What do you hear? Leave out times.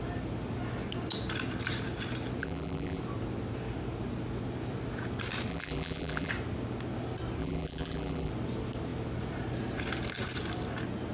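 Scattered light clicks, taps and rustles of hands handling food in a metal muffin tin, over a steady low hum.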